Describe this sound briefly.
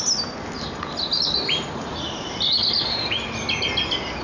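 Small birds chirping and twittering in quick, high, short calls and trills over a faint steady background hiss.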